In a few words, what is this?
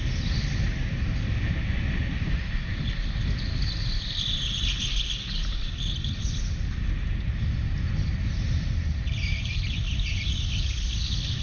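go-kart tyres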